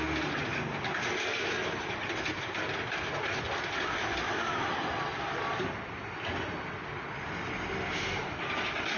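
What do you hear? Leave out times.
Automated side-loader garbage truck at work: its diesel engine revs up and holds again and again, with air brakes hissing and sharp knocks now and then.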